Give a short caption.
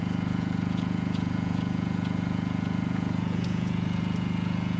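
An engine running steadily with a low, even drone.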